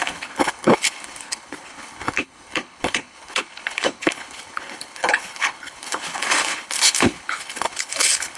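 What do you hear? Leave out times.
Wooden wedges being driven into a split birch log.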